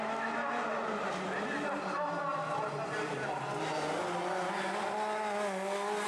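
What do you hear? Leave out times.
Simca 1000 Rallye's rear-mounted four-cylinder engine driven hard, its revs rising and falling again and again as the driver accelerates, lifts and shifts through the tight turns of a slalom course.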